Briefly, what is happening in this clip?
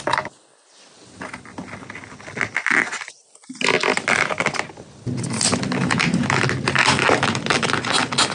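Close-up handling noise of hands working electrical wires and clear plastic tubing on a motorcycle: irregular bursts of rubbing and scraping with sharp clicks.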